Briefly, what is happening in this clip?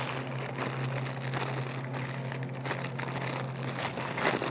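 Clear plastic parts bag being handled and crinkled, with scattered rustles and small clicks as fuel-line fittings are sorted.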